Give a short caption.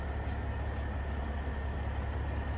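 A truck engine running with a steady low rumble.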